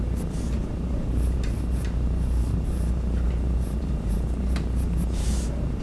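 Mechanical pencil sketching on paper: a run of short scratchy strokes, the longest about five seconds in, over a steady low hum.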